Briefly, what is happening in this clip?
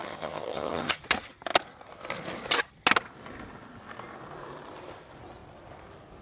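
Skateboard wheels rolling on concrete.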